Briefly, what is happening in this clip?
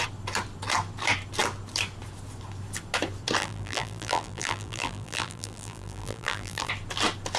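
A deck of oracle cards being shuffled by hand: a run of quick, irregular card snaps and slaps.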